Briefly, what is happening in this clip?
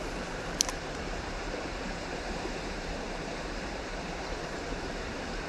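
Steady rushing outdoor background noise with a few light clicks.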